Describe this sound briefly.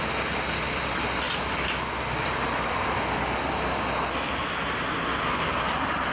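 Construction site noise: a hydraulic excavator's diesel engine running.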